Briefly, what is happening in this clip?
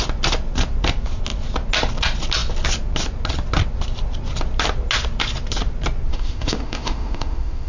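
A tarot deck being shuffled by hand.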